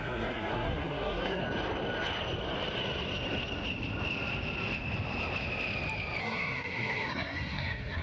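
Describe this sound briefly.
A Fairchild A-10A Thunderbolt II's twin General Electric TF34 turbofans whining over a steady jet rush as the jet passes low on its landing approach.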